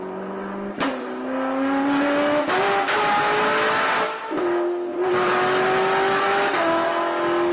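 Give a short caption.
C7 Corvette's supercharged V8 running loud on a chassis dyno.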